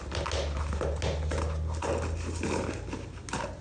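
Dry rice rustling and crunching as it is pressed into a fuzzy sock stretched over a plastic cup, with irregular sharp clicks of the grains and of rice dropping into a stainless steel mixing bowl.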